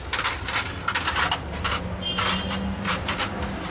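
Busy street-market ambience: irregular sharp clacks of kitchenware, about ten of them, over a low steady traffic rumble, with a faint hum joining about halfway through.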